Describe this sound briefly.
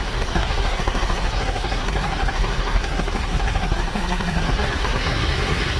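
A Toyota RAV4's 2-litre petrol four-cylinder engine idling with a steady pulse. It still misfires on cylinder 3 even with the spark plugs of cylinders 2 and 3 swapped, so the spark plug is not the cause.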